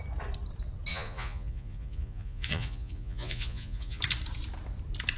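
Typing on a computer keyboard: scattered keystrokes and clicks, with one sharper, louder click about a second in.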